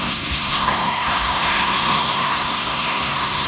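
Kitchen tap running steadily into the sink while a microfibre cleaning cloth is wetted under the stream.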